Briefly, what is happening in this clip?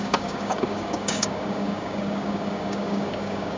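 Small metal parts and a TIG torch handled on a steel welding table.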